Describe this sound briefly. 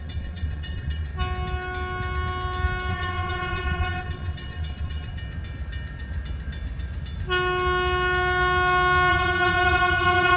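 Sprinter line Siemens Desiro diesel railcar approaching with a low engine and rail rumble, sounding its chord horn.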